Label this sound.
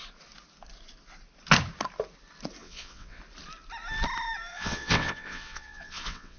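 rooster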